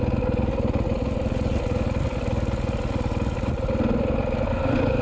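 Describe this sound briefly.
KTM 450 dirt bike's single-cylinder four-stroke engine running under way, its pitch rising and falling as it is ridden.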